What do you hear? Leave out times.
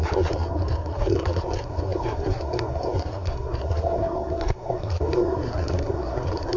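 Jet ski engine running steadily at a constant pitch.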